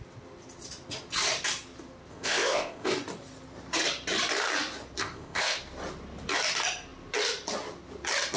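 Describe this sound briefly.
Brown packing tape being pulled off its roll in a series of short, loud rips, about ten in all, as it is run around and pressed onto corrugated cardboard.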